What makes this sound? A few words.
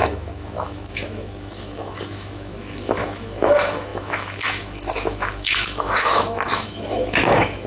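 chewing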